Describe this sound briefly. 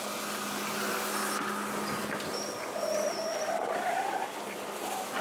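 Tennant T5e walk-behind floor scrubber running, a steady motor and vacuum hum.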